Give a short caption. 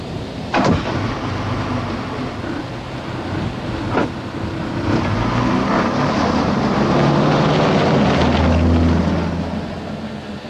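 A car at night: sharp knocks like car doors shutting.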